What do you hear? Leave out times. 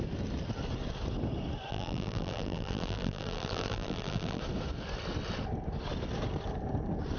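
Wind buffeting the microphone, over the whine of a 1:16 scale Taigen RC tank's electric drive motors and gearboxes as it crawls through mud.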